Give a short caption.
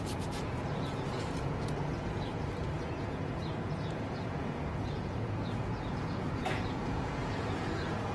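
A paintbrush rubbing and dabbing on watercolour paper, with scattered light clicks and taps, over a steady background hiss.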